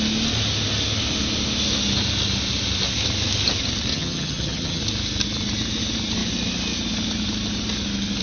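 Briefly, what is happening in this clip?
Quad (ATV) engine running while riding, its pitch rising and falling with the throttle.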